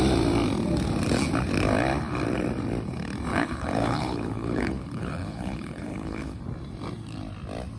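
A pack of motocross dirt bikes accelerating out of a dirt corner, their engines revving up and down in overlapping rising and falling pitches. The sound fades as the bikes ride away.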